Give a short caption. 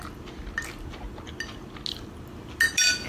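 Close-miked eating sounds: chewing and small mouth clicks, with a plastic fork tapping and scraping a dinner plate, over a steady low room hum.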